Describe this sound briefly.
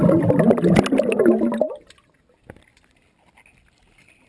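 Pool water splashing and gurgling around a waterproof action-camera housing as it dips in and out of the water. The sound is loud and choppy.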